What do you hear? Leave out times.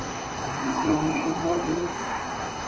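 Australian magpies calling.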